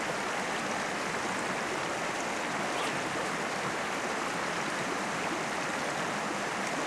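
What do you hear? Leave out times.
Steady outdoor rushing noise, like a stream running.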